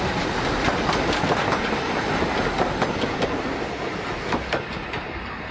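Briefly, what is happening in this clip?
A narrow-gauge steam train approaching and passing close by. It grows steadily louder.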